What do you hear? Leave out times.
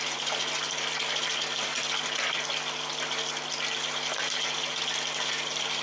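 Steady hiss like running water over a faint low hum.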